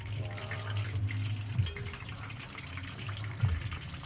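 Hot oil sizzling and bubbling around a large piece of boiled pork deep-frying in a wok, over a steady low hum. Metal tongs knock against the pan twice as the meat is turned.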